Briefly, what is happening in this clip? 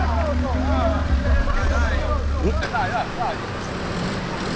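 Fiat Panda 4x4 engine running at low revs on a muddy, rutted off-road track.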